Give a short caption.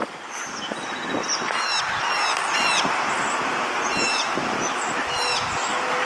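Small songbirds chirping.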